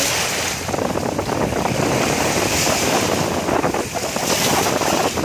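Wind buffeting the camera microphone: a steady, uneven rumbling rush.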